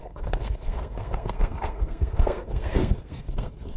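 A small corrugated cardboard box being folded together by hand: a run of light knocks and taps as the flaps are creased and pushed into place, with brief scrapes of cardboard between them.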